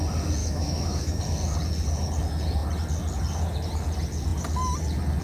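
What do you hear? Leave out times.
Outdoor ambience.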